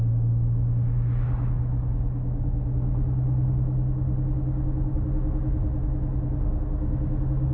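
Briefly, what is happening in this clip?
Ferrari California's 4.3-litre V8 running at a steady cruise, with a low even note that rises and falls slightly in pitch, under tyre and road noise. Four brief whooshes pass over it.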